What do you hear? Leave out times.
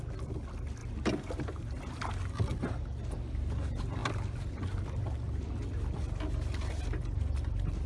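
Strong wind rumbling on the microphone, with lake water sloshing and a hooked catfish splashing at the surface on the line. Scattered short knocks and splashes come through now and then.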